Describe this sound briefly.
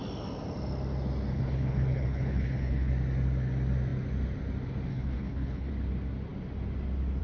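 A motor vehicle passing on the street.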